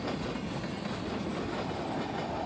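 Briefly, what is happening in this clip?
Freight train of boxcars, tank cars and covered hoppers rolling past at close range: a loud, steady rumble of steel wheels on rail, with rapid clicking as the wheels cross the rail joints.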